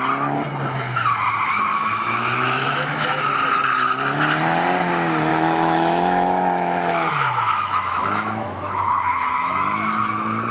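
Drift car's engine held at high revs while the rear tyres squeal and skid as it slides sideways. The engine pitch rises and falls with the throttle and drops sharply about seven seconds in before building again. The tyre squeal comes and goes in stretches.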